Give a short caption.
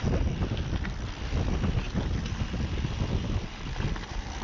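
Mountain bike ridden fast along a rough dirt trail: tyres rumbling and the bike rattling and knocking over bumps, with wind buffeting the camera's microphone.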